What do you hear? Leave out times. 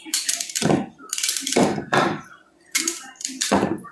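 Knife cutting through fresh celery stalks held in the hand, each cut a crisp crunchy snap: about nine snaps, unevenly spaced, with the cut pieces dropping into a plastic chopper bowl.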